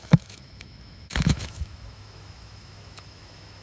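Handling noise from a camera being picked up: two sharp knocks against the microphone in the first half-second, then a brief scrape about one and a half seconds in.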